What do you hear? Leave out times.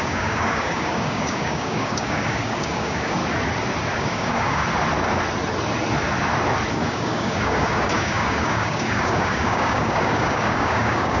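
Steady city street noise: road traffic running by, with no single event standing out.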